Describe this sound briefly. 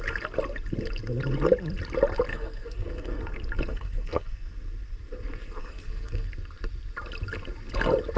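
Muffled underwater water noise picked up through a camera's waterproof housing.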